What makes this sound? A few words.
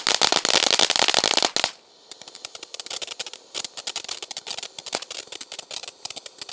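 firework fountain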